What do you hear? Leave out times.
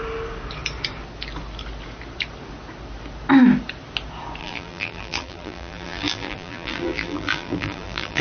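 Close-up eating sounds: chewing rice with crunchy cucumber, and a spoon clicking and scraping against a ceramic bowl.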